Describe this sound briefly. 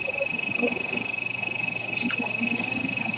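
Small garden birds, great tits, bathing in a shallow pond.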